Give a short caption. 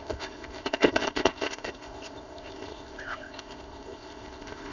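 Metal parts and tools clinking and knocking against a bare Nissan VQ37VHR engine block as it is taken apart. The clicks come in a few short clusters.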